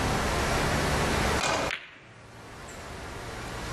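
Three-cushion billiard shot: two sharp clicks about a third of a second apart, the cue tip striking the cue ball and then that ball hitting the object ball. The clicks come over a steady hiss that cuts off suddenly right after them.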